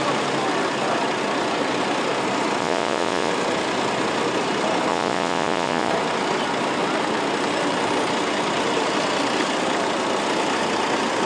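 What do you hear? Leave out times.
Steady city street noise, a constant hum of traffic.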